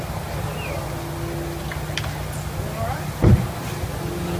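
Steady low outdoor hum with a faint steady tone, a few faint short chirps, and one sharp loud thump about three and a half seconds in.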